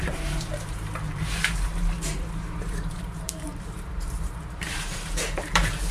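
Hands squelching and rubbing a spice marinade into raw chicken pieces in a plastic bowl: irregular wet squishes and light knocks against the bowl, over a low steady hum.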